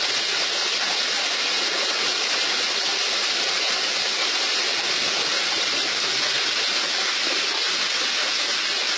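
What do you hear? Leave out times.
Steady rush of flowing water, as from a stream or water running into a pond.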